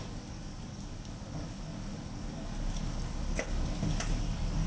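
Steady low rumble of road traffic, swelling near the end, with a couple of light clicks about three and a half and four seconds in.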